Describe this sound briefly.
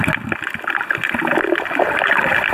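Underwater gurgling and bubbling of water, with many scattered sharp clicks and crackles throughout.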